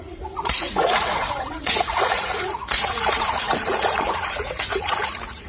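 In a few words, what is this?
water splash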